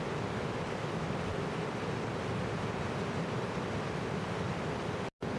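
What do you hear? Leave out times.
Steady rush of a fast-flowing rocky river, water running over and around boulders.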